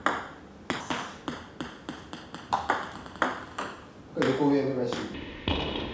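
Table tennis ball knocking off the paddle and table in quick, uneven succession, about a dozen short, sharp pings, as serves are played.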